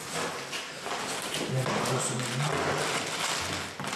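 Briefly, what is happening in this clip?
Plastic wrapping and bags crinkling and rustling, with cardboard box flaps scraping and several knocks, as a vacuum cleaner and its accessories are handled out of their packaging.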